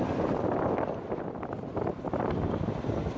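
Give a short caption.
Hoofbeats of a grey Arabian colt cantering under a rider on a sandy dirt track, mixed with the steady running noise of a car driving alongside.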